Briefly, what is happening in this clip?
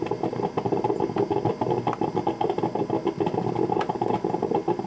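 Black & Decker TCM 411 thermal carafe drip coffee maker brewing.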